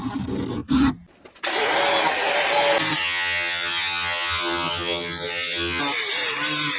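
A few knocks and clatters, then a corded angle grinder starts suddenly about one and a half seconds in and runs steadily, grinding paint and debris off a crack in an aluminum boat transom. Its pitch dips and recovers as the disc is pressed into the metal.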